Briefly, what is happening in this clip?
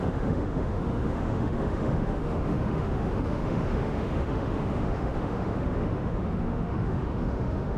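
Motorcycle riding noise: a steady rush of wind buffeting the microphone, with road and engine noise underneath.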